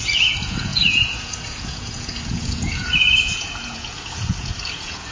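Small birds chirping outdoors: a few short calls early on and a brief trill about two and a half seconds in, over a low, steady rumble of outdoor noise.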